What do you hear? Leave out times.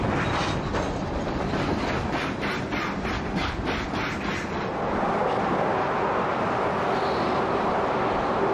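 A train rolling past.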